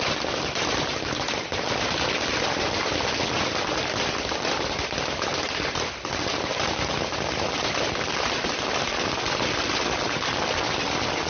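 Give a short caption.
Firecrackers bursting on the ground in a dense, continuous rattle of sharp bangs, with only brief lulls now and then.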